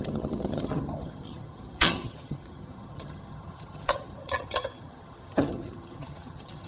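A chainsaw engine running steadily, cut off about a second in. Then five or six sharp metallic clanks and knocks, spread a second or so apart, from metal gear being handled on a flatbed trailer carrying a tractor.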